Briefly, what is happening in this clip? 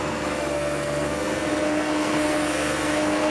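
DOLL Tree Trimmer truck-mounted felling crane running steadily as it works, its engine and hydraulics giving a steady whine whose pitch shifts slightly a few times as the boom moves.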